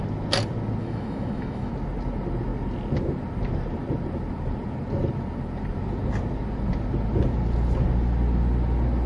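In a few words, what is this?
car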